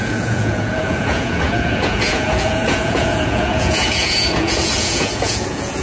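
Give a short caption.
Sotetsu electric commuter train pulling out and accelerating, its motors giving a rising whine and its wheels clicking over the rail joints.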